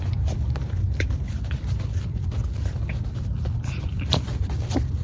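Two small Shih Tzu and Shichon puppies scuffling as they play-wrestle on artificial turf, with scattered short sharp clicks, the loudest about four seconds in, over a steady low rumble.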